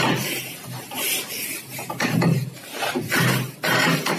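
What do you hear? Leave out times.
Plywood star knobs handled by hand: wood rubbing and sliding on wood, with irregular knocks and clicks as the knobs are turned, slid and set down.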